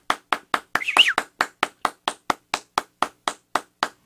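One person clapping steadily, about four claps a second and slowing slightly near the end, with a brief high-pitched whoop about a second in: a lone cheer.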